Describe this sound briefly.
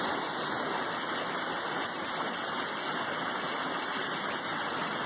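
Rushing floodwater of a swollen, overflowing river: a loud, steady wash of churning rapids and standing waves.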